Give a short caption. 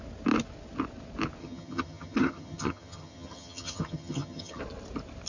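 Dry chalk being bitten and chewed close to the microphone.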